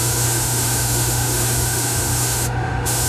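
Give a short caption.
Airbrush spraying paint with a steady hiss over the steady hum of a spray booth's exhaust fan.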